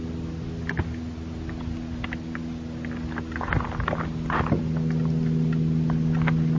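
Footsteps crunching in snow: a few irregular steps, over a steady low hum.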